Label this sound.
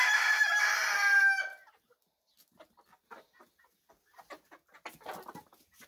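rooster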